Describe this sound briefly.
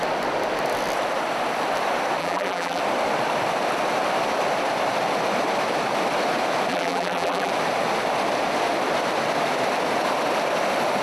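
Shallow river running over gravel and stones.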